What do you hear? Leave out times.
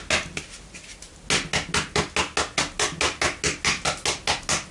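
Flour being sifted through a wooden-rimmed sieve over a steel pot.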